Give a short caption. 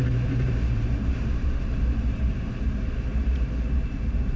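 Car engine running at a steady cruise with tyre and road rumble, heard from inside the cabin.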